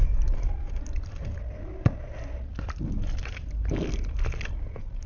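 Close-up hand-eating sounds: fingers squishing and mixing rice and dal on a steel plate, with chewing and scattered sharp clicks, the sharpest a little past one and a half seconds in.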